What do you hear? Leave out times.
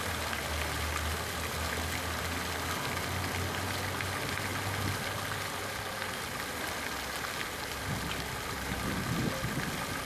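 A pond fountain's jets falling back onto the water around a coot's nest, a steady splashing hiss.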